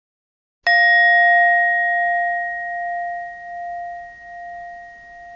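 A single struck meditation bell, hit about half a second in and ringing on with a wavering, slowly fading tone. It serves as a cue marking the change to the next exercise.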